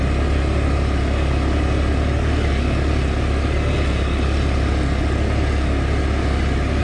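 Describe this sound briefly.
A 200cc ATV engine running steadily while riding along, a constant drone with no revving up or down.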